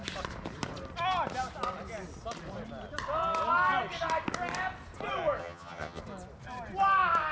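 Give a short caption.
Pickleball paddles hitting a plastic pickleball: a quick run of sharp pops during a rally at the net, with more pops from games on nearby courts.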